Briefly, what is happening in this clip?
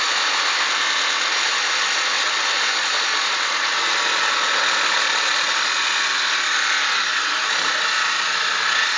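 Wood being worked by hand, a steady sawing and rubbing noise that changes abruptly a few times.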